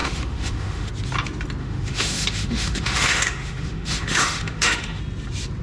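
Steel hydraulic floor jack clinking and scraping as it is worked out from under the car: a run of sharp metallic clinks, with rougher scraping bursts from about two seconds in.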